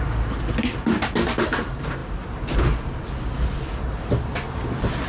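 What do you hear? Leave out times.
Handling noise as fabric and packaging are moved and set aside: rustling.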